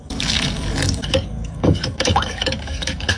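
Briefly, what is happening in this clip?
Metal spoon clinking and scraping against a ceramic bowl while stirring powder into a thick paste: irregular sharp clicks, several in quick runs.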